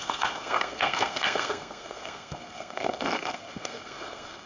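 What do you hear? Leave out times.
Handling noise from a picture book being held and moved.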